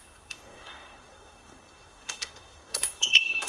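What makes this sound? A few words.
hand brace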